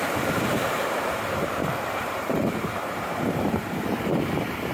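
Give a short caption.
Wind buffeting the microphone over the steady wash of breaking surf.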